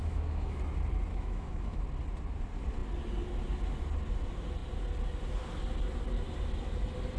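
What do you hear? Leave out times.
Steady low driving rumble of a moving vehicle: engine and road noise from the vehicle following close behind an intercity bus.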